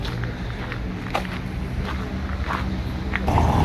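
Road traffic noise: a steady low engine hum from vehicles, turning suddenly louder and busier near the end as the street with passing cars comes in. Very noisy because of the traffic.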